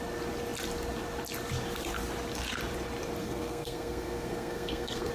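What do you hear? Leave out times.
Close-miked chewing and small wet mouth sounds of someone eating loaded tater tots, with scattered light clicks of a plastic fork, over a steady faint hum.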